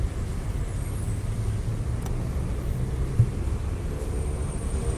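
Harley-Davidson Ultra Limited's V-twin engine idling with a steady low rumble, and a single short thump about three and a half seconds in.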